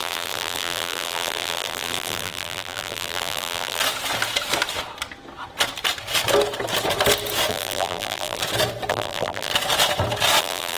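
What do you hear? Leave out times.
Twin-shaft shredder's steel cutter blades grinding and tearing apart a rubbery spiked toy ball.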